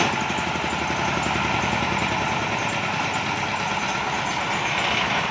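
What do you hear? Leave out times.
Diesel engine of a circular-saw sawmill rig running steadily.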